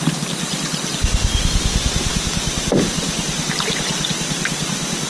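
Kayak handling on the water: a low bumpy rumble for about a second, then one sharp knock against the plastic hull about three seconds in, followed by a few faint ticks.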